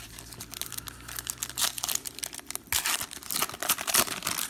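Foil trading-card pack wrappers being torn open and crinkled by hand: a dense, crackling rustle that grows louder past the halfway point.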